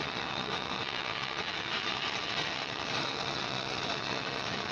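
Floating fish-feed extruder line running: a loud, steady machine noise from the motors, mixer and extruder, unchanging throughout.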